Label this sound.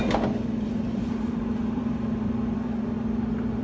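refrigerator door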